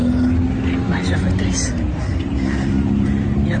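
A runner breathing hard, with short hissing breaths, while wind rumbles on the phone's microphone over a steady low hum.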